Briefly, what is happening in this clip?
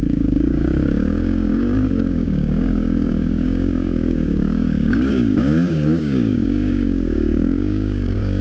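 Dirt bike engines on a forest trail.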